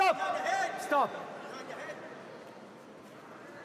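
A loud, drawn-out shout from someone at ringside, lasting about a second near the start and dropping in pitch as it ends, followed by a steady low background hubbub in the hall.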